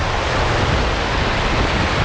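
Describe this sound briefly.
Rushing whitewater of a river rapid, with wind buffeting the microphone in a low rumble.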